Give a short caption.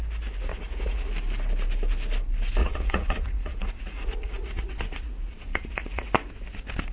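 A paintbrush's bristles scrubbing dust off an electric fan motor's copper windings and metal frame: a continuous run of quick scratchy strokes with small clicks.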